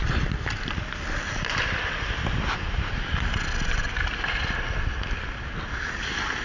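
Hockey skate blades gliding and scraping across rink ice, with sharp clacks of sticks on the puck and the ice; the loudest crack comes a little over a second in.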